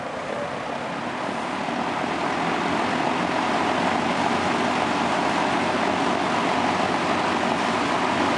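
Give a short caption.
1960s Galaxy box fan running on high speed, its metal blades pushing a steady rush of air.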